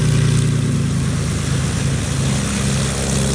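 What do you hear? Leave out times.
Small single-engine propeller aircraft's piston engine running.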